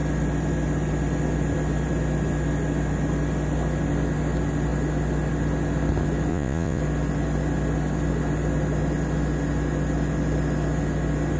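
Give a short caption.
Aquarium filter running: a steady low electrical hum with an even hiss and no change in pitch or level.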